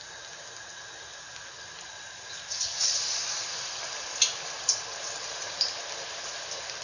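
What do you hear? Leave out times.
Chicken pinwheel samosas deep-frying in hot oil: a steady sizzle with scattered sharp pops.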